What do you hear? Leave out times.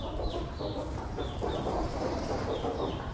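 Chicks peeping over and over in short, high calls, with a hen's low clucking beneath.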